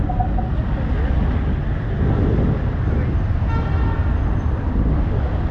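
Steady city street traffic noise, with a vehicle horn sounding briefly about three and a half seconds in.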